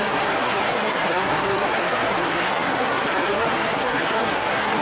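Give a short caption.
Steady, even hiss of the studio recording's background noise, with no other sound in it.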